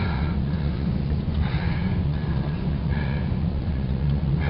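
A person breathing hard, four breaths about a second and a half apart, over a steady low rumble.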